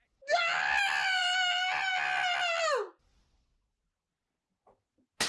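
One long, high-pitched scream of about two and a half seconds that drops in pitch as it trails off. Near the end comes a single sharp slap.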